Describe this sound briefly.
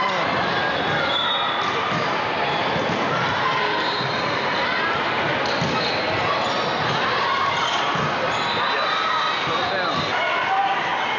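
Busy volleyball hall: sneakers squeaking on the hardwood court, the ball being struck with sharp smacks, and a constant din of players' and spectators' voices echoing around a large room.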